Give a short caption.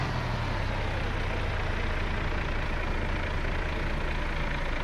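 Heavy truck's diesel engine running at low speed, its pitch rising and falling several times as it is throttled up and eased off.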